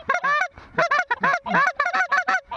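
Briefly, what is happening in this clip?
Goose calls blown hard by hunters.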